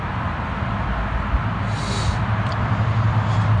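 Steady low background rumble with a low hum, and a short hiss about two seconds in.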